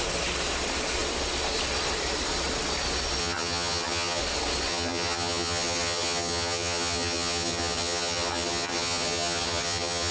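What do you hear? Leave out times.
Chicken pieces and ginger-garlic paste sizzling in hot oil in a pan over a high flame, a steady hiss.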